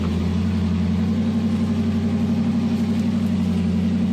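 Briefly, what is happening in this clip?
Jeep CJ's engine running steadily under light load while crawling along a trail, heard from the driver's seat.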